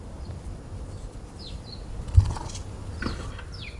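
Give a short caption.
Small birds chirping in the background.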